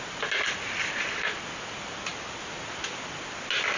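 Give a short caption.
Aluminium foil being handled and crinkled.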